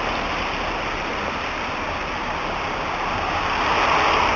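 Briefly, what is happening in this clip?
Steady hiss of a wet city street in the rain.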